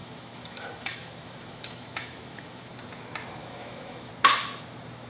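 Steel wrenches clicking lightly against a Ford Model T's adjustable valve lifters while the lifter screws are adjusted to set valve clearance. About four seconds in comes one louder metal clink with a short ring.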